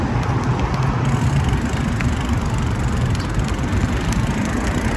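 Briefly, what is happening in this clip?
A bicycle being ridden, heard from a camera mounted on the bike: a steady rumble of tyres and riding noise with a few light clicks.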